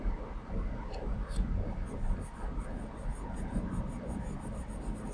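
Charcoal pencil scratching on layout paper in quick shading strokes, busier from about one and a half seconds in.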